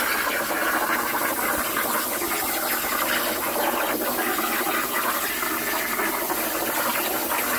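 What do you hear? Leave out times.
CNC plasma torch cutting steel plate: a steady, loud hiss from the arc and air.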